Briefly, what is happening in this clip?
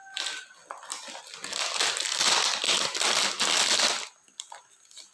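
Clear plastic packaging bag of toy building blocks being crinkled and torn open by hand, in irregular bursts with short pauses.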